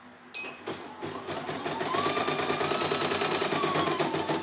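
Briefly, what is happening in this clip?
Four short beeps from the CNY E900 embroidery machine's control panel as buttons are pressed.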